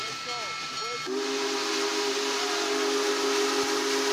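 Union Pacific Big Boy No. 4014 steam locomotive blowing its steam whistle: a steady chord of several tones with a breathy hiss, coming in about a second in and held.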